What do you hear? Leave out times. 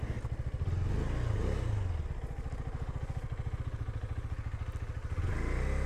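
KTM Duke 390's single-cylinder engine running under way on a motorcycle at low road speed, with the revs rising and falling a few times.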